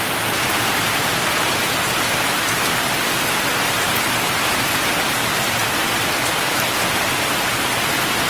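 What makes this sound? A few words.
rain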